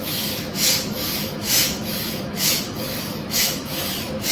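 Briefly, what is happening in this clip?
Bhastrika (bellows breath) pranayama.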